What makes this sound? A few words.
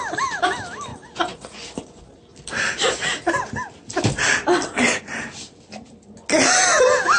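laughter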